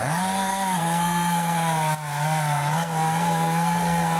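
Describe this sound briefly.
Two-stroke chainsaw running at high revs.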